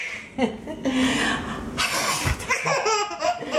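Baby laughing hard in repeated breathy bursts with short pitched catches between them.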